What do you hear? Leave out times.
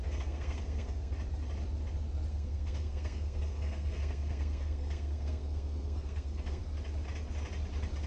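Diesel locomotive running with a steady low drone.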